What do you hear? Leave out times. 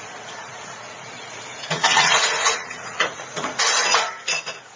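Clinks and clatter of cafe ware at the counter as espresso is poured from a small metal pitcher over an iced latte topped with dalgona candy pieces: a few sharp clinks early on.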